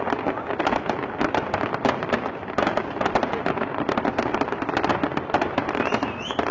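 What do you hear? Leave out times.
A fireworks display: a rapid, continuous barrage of shell bursts, bangs and crackling.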